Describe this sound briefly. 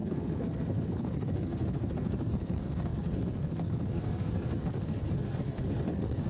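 A 200 hp Evinrude Ocean Pro two-stroke outboard running at speed under a steady rush of wind and water.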